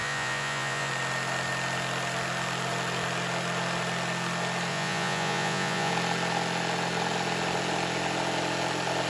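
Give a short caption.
Corded electric jigsaw cutting a thin fibreboard sheet: a steady motor whine with the blade's buzz.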